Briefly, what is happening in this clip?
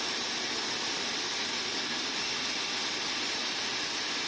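Machinery of an automatic wire mesh welding line running, with its belt-driven wire straightening and feeding units.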